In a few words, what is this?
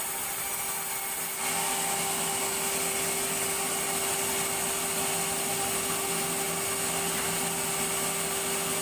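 circular saw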